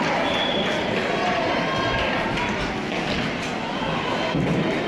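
Ice hockey game in an indoor rink: spectators' voices over the noise of play on the ice, with one loud thud about four and a half seconds in.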